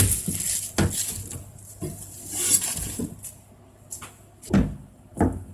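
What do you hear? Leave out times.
Kitchen knife cutting tatsoi and fish sausage on a plastic cutting board: irregular crisp cuts through the stalks and leaves, with knocks of the blade on the board.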